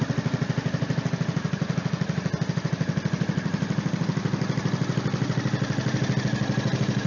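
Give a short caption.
Honda Forza X big scooter's single-cylinder four-stroke engine idling steadily through an aftermarket exhaust, at about 2,000 rpm.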